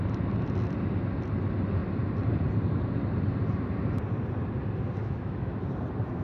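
Steady low rumble of a car driving at highway speed, heard from inside the cabin: road and wind noise.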